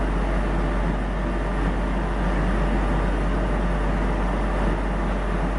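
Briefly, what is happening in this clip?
Gildemeister CTX 420 linear CNC lathe, powered up and running steadily: a constant low hum under an even mechanical drone.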